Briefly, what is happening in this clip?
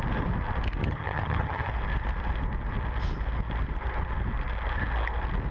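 Wind rushing over the microphone of a camera mounted on a road bike's handlebars, with road rumble from the bike at race speed: a loud, steady low rush with a few faint clicks.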